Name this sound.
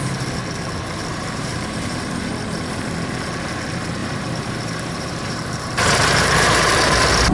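truck engine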